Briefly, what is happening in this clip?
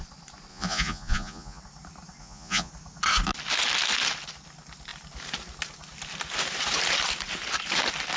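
Dry fallen leaves rustling and crackling in bursts.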